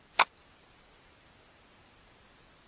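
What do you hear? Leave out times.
Six sharp single clicks of a computer mouse, spaced unevenly, over near silence.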